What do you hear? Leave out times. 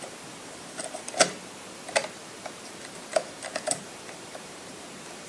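Light clicks and small taps from fingers turning and seating the front lens parts of a Minolta Hi-Matic 7s rangefinder camera. They come at irregular intervals, with a handful of sharper clicks among the softer ticks.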